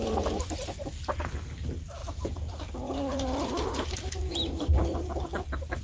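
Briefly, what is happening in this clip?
Flock of chickens clucking softly on and off, low wavering murmurs from hens foraging.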